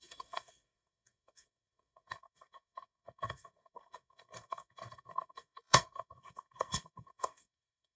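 Plastic buttons of a HOLT steam iron being pressed and snapped into the iron's plastic handle by hand: a run of small plastic clicks and rubbing, with a sharp snap about six seconds in and another about a second later.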